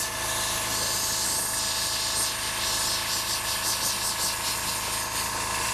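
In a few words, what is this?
airbrush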